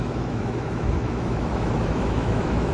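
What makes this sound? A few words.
air conditioner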